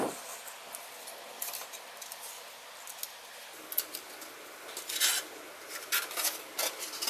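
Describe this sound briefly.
Depron foam sheets being cut and handled: irregular short scratching, rubbing and squeaking of foam against foam and fingers.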